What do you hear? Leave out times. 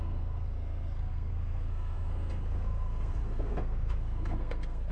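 Ford Ranger pickup crawling over a rough, rocky 2WD trail.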